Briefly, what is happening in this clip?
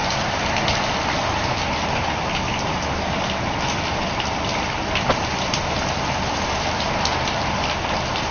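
Heavy rain falling steadily, countless drops striking wet ground and standing water.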